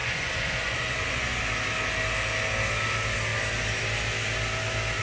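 Lit gas burner of a Lynx grill running: a steady rushing hiss over a low hum.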